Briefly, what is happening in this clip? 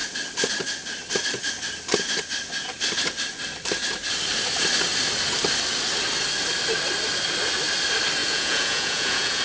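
Small ride-on live steam locomotive running along the track, its exhaust beating in a quick, regular rhythm over a steady high tone.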